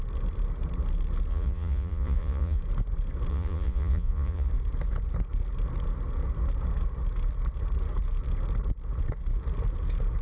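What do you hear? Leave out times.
Dog scooter rolling fast over a gravel and dirt forest track: a steady loud rumble from the tyres on the track, mixed with wind buffeting the handlebar-mounted camera's microphone.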